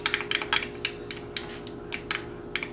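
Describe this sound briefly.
Light, irregular clicks and taps of a measuring spoon against a plastic mixing bowl as tomato paste is scraped off it, over a steady low hum.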